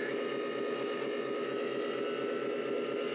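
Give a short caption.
Hydraulic pump of a LESU 8x8 RC hook-lift truck running steadily as the hook arm tips the container up: a mechanical whine over a fast low pulsing, its pitch stepping a few times.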